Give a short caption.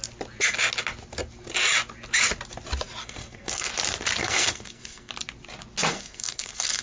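Foil wrappers of 2015 Gridiron Kings football card packs crinkling and tearing as they are ripped open by hand, with a few light knocks among the rustle.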